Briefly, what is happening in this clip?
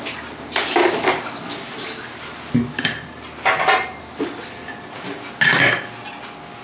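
Kitchen clatter as a tin, a glass and a tub with a knife are picked up and set down on a counter: a string of separate knocks and clinks.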